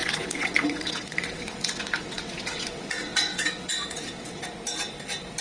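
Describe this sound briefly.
Miso being stirred into hot soup in a stainless steel saucepan, with many small clinks of the utensil against the pot. Later the pot is tipped and the soup is poured into a ceramic bowl: liquid splashing and pouring, with occasional knocks of metal on the bowl and counter.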